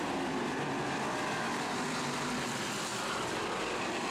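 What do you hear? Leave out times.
A pack of hobby stock race cars running flat out around a dirt oval, their engines blending into one loud, steady drone.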